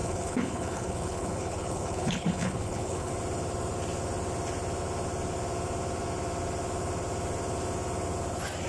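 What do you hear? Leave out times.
A few short plastic knocks and clunks.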